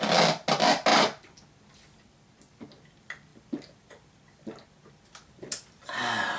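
Drinking through a long plastic straw from a novelty cup: a few loud slurps about half a second in, faint scattered clicks, then a longer breathy rush near the end.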